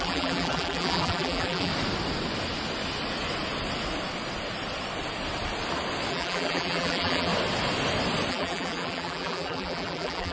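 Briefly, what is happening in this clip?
Sea waves breaking in the surf: a steady rushing wash that swells and eases now and then, with wind buffeting the microphone.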